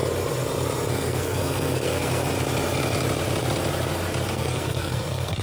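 KAMCO power reaper's 170F single-cylinder diesel engine running steadily under load while the reaper cuts standing rice.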